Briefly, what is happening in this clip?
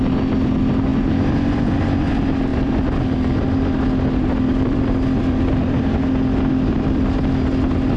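Can-Am Maverick side-by-side's engine running loud and steady under way, holding an even pitch.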